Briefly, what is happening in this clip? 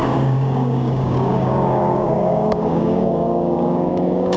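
Race cars passing on the circuit one after another, their engines revving and changing pitch as they go by and accelerate away.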